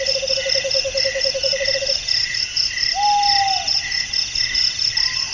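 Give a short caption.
Night chorus of insects (crickets) chirring in a steady, fast pulse.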